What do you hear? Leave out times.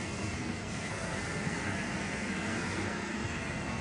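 Steady mechanical din of a spinning kiddie airplane ride and the noisy indoor amusement hall around it, even throughout with no pauses.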